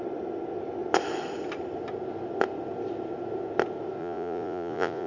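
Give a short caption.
TIG welder in cold-TIG mode firing automatic short arc pulses.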